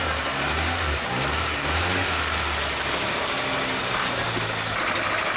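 Vintage open touring car's engine running at low speed, its low pulsing note rising and falling slightly as it is blipped, then settling. About five seconds in, a brighter rapid ticking comes in.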